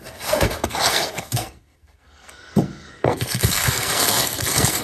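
Packaging being handled in a cardboard box: light knocks and scrapes on foam and cardboard, a brief pause, then a sharp knock about three seconds in and a thin plastic bag rustling.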